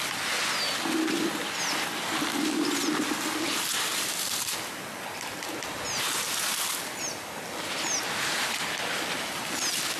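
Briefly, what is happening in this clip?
Berry-picking comb swept through wild blueberry bushes, the leaves and twigs rustling and swishing in repeated uneven strokes as the berries are combed off.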